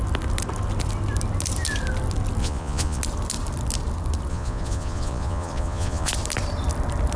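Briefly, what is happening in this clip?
Broth being ladled from a simmering pot over a plate of cooked sheep's head, with dripping liquid and light ladle clicks over a low steady rumble.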